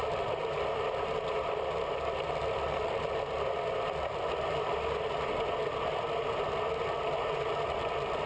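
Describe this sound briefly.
Steady rush of wind and road noise on a bicycle-mounted camera at riding speed, with a fluttering low rumble from air buffeting the camera.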